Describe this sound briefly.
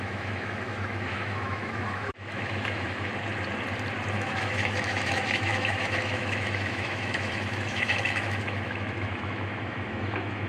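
Chicken pieces sizzling and crackling as they fry in oil and masala in a pot over high heat, over a steady low hum.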